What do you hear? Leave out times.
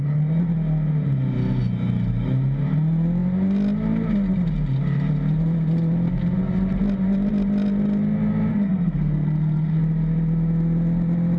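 Fiat Punto rally car's engine heard from inside the cockpit, accelerating hard off the stage start.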